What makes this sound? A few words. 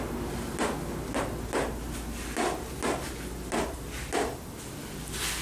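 marker tap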